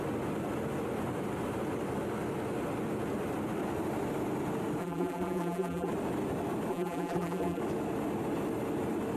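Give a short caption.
Steady in-flight jet aircraft noise: an even rushing drone of engines and airflow with a steady hum running under it.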